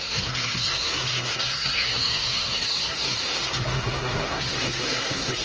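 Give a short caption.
Handheld pneumatic grinder sanding down welded-up holes in a steel truck firewall, running with a steady high whine.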